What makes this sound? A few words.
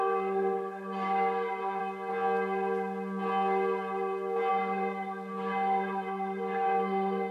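church bell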